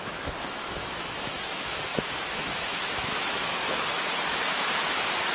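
Steady rushing of water from the Giessbach falls running between snow-covered rocks, growing slightly louder, with a couple of faint ticks.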